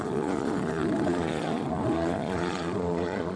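Enduro dirt bike engine revving, its pitch rising and falling repeatedly as the throttle is worked on a steep dirt climb.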